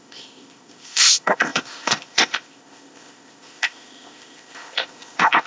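A quick run of sharp taps and knocks about half a second in, then a few single taps near the end: handling noise from hands striking or touching things.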